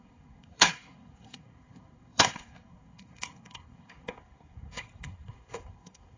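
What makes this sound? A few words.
chopper blade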